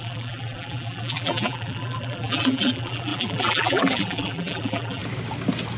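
A clear plastic bottle being handled: a cluster of clicks, knocks and crackles with some water sloshing, over a steady low hum.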